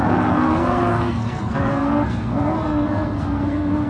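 Off-road vehicle engines revving high and holding, the pitch stepping up and dropping back about every second, over a steady low engine rumble.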